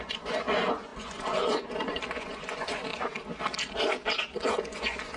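Close-miked eating sounds of cooked chicken: irregular wet chewing and biting of the meat, mixed with the soft tearing of meat and skin pulled apart by gloved hands.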